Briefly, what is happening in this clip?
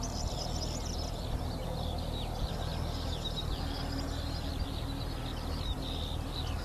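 Small birds chirping and singing over a steady low hum.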